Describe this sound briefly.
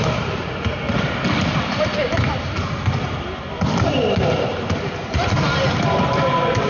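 Volleyballs being struck by hands and forearms and bouncing on a sports-hall floor, irregular smacks and thuds from several balls at once, over the voices of players calling and chatting, echoing in a large hall.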